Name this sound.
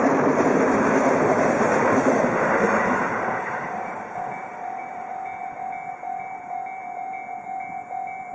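level crossing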